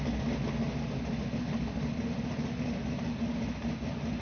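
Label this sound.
car engine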